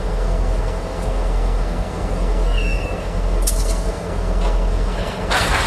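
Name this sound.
freight train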